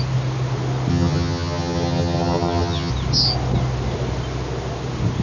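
Yellowhammer giving two short, high chirps about three and a half seconds apart, with a few faint notes between them, over a steady low hum and low wind rumble.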